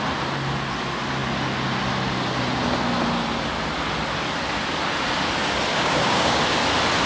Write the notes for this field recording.
Un matin après la pluie. On entend le trafique des voitures et des transports publiques. One morning after the rain. We hear traffic in cars and public transport, Rec: Zoom h2n - processed